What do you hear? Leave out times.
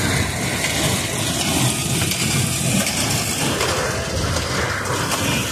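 New Holland 315 small square baler running behind a Kubota tractor while baling hay, with the baler's mechanism and the tractor's engine together making a loud, steady mechanical noise.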